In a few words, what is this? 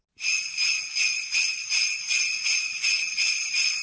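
sleigh bells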